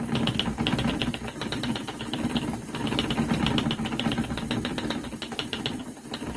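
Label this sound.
spinning wheel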